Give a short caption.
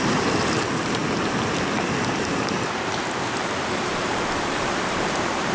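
Breaded brown trout fillets sizzling as they fry in ghee and olive oil in a pan, over a steady rush of river water.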